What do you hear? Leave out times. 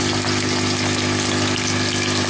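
Sliced onions sizzling as they fry in hot oil.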